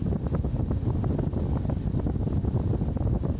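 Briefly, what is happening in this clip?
Excavator running steadily under load, heard from inside its cab, as its rotary drum cutter attachment works in the ground: a dense, even rumble.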